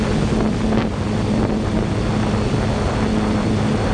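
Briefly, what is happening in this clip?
3DR Solo quadcopter's electric motors and propellers running steadily, heard from on board with wind rushing over the microphone.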